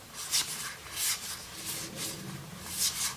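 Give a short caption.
Tarot cards handled one by one, their edges sliding and rubbing against each other in soft, irregular papery swishes.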